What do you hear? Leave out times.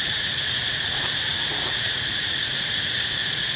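Steady insect chorus: an unbroken, high-pitched shrill drone that does not change.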